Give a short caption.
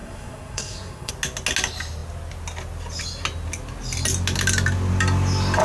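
Scattered clicks and metallic clinks of hand tools and small brake parts being handled while brake shoes are fitted to a rear drum brake, with pliers working at the backing plate.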